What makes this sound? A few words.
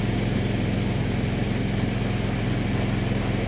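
pressure washer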